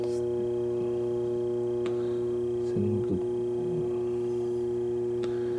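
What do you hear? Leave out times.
Steady electrical mains hum, a buzzing drone of several even tones, with a few faint light clicks as the speaker's cloth grille is handled.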